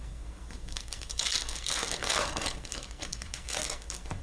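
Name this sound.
foil wrapper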